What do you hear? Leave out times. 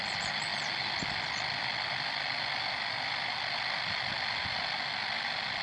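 Boeing 737-800's CFM56 turbofan engines receding after passing low overhead on final approach: a steady jet rumble with a high whine.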